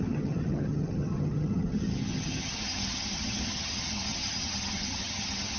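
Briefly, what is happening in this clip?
Steam hissing steadily from a preserved LMS Black 5 steam locomotive standing at the head of its train.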